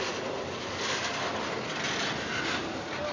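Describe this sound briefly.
A train rolling past on the track: a steady noisy rush of wheels on rail.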